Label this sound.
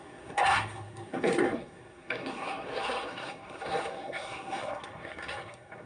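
pasta pouring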